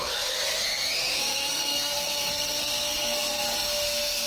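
Radio-controlled T-Series T-23 toy helicopter's motor and rotors starting up: a whine that starts suddenly and rises in pitch over about the first second as the helicopter lifts off, then holds steady while it hovers.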